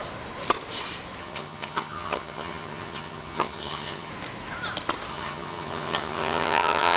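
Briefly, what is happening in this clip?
Tennis rally.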